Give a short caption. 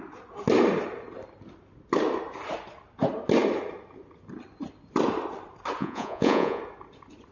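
A tennis rally.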